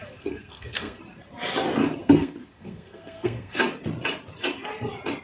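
Fingers mixing and scooping rice on a brass plate: irregular light scrapes and taps of fingertips against the metal, with some chewing.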